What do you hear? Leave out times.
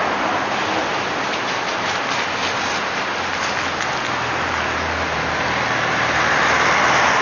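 Steady road traffic noise.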